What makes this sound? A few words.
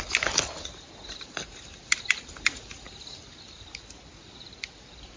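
mountain lion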